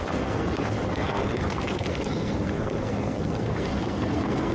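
Steady faint hiss of lake water at a rocky shore, with a few light clicks as a wire-mesh crayfish trap is handled and opened.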